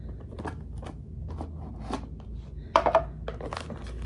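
A sunglasses box and its packaging being handled and opened by hand: light taps, clicks and rustling of card and paper, with a louder clatter about three seconds in.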